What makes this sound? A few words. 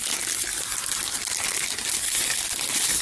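packaging wrapping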